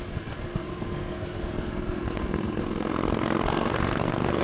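Motorcycle engine running steadily while riding along at road speed, with wind and road noise; the engine grows louder over the last couple of seconds.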